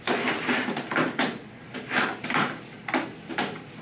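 A cat pawing and pushing at the wire door of a plastic pet carrier, rattling the metal grille in a string of sharp clicks, about two a second, the loudest about two and a half seconds in.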